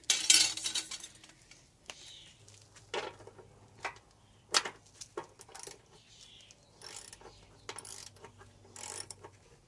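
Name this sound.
power saw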